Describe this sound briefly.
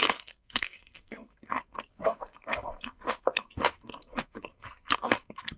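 Close-miked eating of bone-in raw gizzard shad: crisp crunching bites and wet chewing as the soft bones are chewed through.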